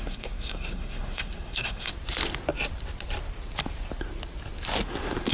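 Knife blade scraping and tearing bark off a fallen birch log: a run of short, irregular scrapes and rips with two sharp clicks, and a longer scrape about four and a half seconds in as a strip comes away.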